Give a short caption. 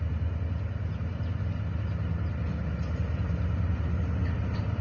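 D19E diesel-electric locomotive's engine running under load as it pulls a freight train away from a station, a steady low rumble that grows louder as it approaches.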